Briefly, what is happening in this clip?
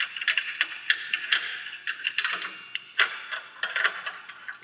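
Steel carabiners and anchor chain clinking as a climber unclips her personal protection leash from a wall anchor before rappelling: a run of irregular, light metallic clicks.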